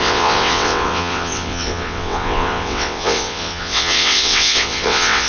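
Wet handling noises of food in a pot: fish shifting and slapping in a large pot, then cooked rice tipped from a plastic bowl into a pot of broth, with a rustling, splashing stretch about four seconds in. A few short, high chirps are heard over it.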